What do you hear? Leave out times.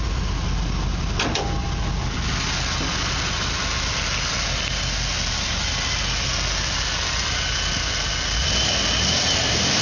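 1974 Ford F-100's 390 V8 idling steadily shortly after a cold start in below-freezing weather.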